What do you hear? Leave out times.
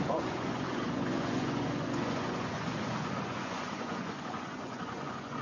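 A small boat's motor running low and steady, with light wind and water noise.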